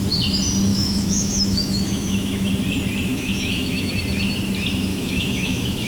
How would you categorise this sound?
Soundscapes > Nature